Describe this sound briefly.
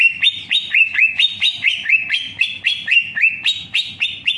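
Greater green leafbird singing.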